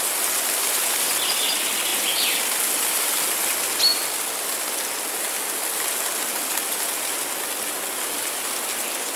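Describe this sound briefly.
Wind rustling through pine and broadleaf treetops as a steady hiss.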